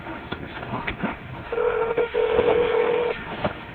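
Telephone ringback tone heard through a phone's speaker: one steady ring of about a second and a half, starting about two seconds in, while the outgoing call waits to be answered.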